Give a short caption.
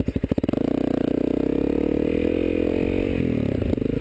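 Honda CRF250L's single-cylinder four-stroke engine, fitted with an FMF exhaust, running as the bike is ridden along a dirt trail.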